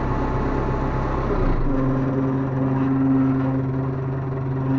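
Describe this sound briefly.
Farm tractor engine running, heard from inside the cab while the hydraulics tip the trailer.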